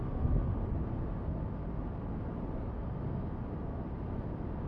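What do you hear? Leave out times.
Aprilia RS 457's parallel-twin engine running at a steady cruise, buried under heavy wind rumble on the camera microphone.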